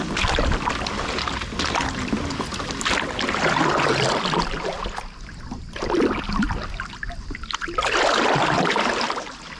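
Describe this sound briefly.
Canoe paddle strokes.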